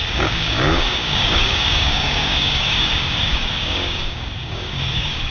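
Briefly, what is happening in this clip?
Motocross bike engine revving hard and easing off, its pitch climbing and dropping again several times as the bike is ridden round the track.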